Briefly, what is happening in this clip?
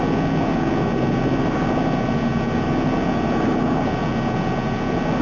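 Steady rumbling outdoor background noise with a faint electrical hum, picked up by a nest camera's microphone.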